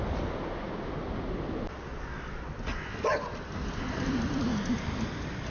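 A dog barks once, sharply, about halfway through, followed by a lower, wavering sound.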